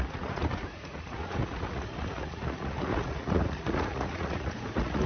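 Rushing wind on the microphone over the low running of motorcycle engines, with scattered knocks from the trotting horse and its cart on the road.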